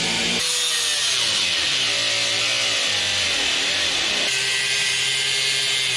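Handheld power grinder with a cut-off disc cutting through the steel frame and bolts of a metal shipping crate: a loud, steady, high-pitched whine and hiss. Its pitch sags and recovers several times as the disc bites into the metal, and the sound changes abruptly about half a second in.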